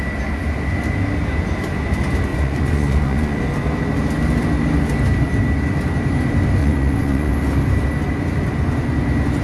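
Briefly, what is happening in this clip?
Road and engine noise heard from inside a moving car: a steady low rumble that rises and falls a little, with a thin steady high whine over it.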